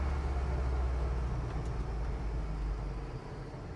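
A Hillman Imp's rear-mounted 1.9-litre Volvo 16-valve turbo four-cylinder engine running on the move with a steady low drone. It eases off about three seconds in as the car slows.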